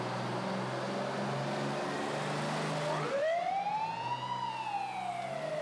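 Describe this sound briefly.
Fire truck engine running as the ladder truck pulls out.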